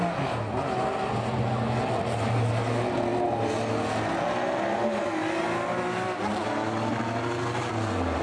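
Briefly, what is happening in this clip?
Several rallycross cars racing, their engines revving up and down through gear changes.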